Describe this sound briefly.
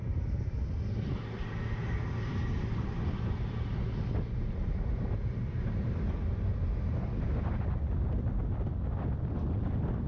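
EZ Pack rear-loader garbage truck on the move, heard from its rear riding step.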